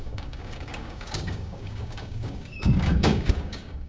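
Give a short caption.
A door being handled.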